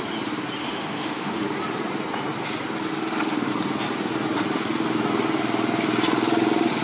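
Steady high-pitched insect drone over a low vehicle engine hum that grows louder for a few seconds, then drops away near the end.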